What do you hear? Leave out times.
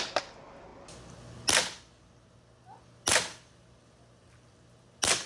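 Evanix Viper .30 calibre PCP air pistol firing shot after shot.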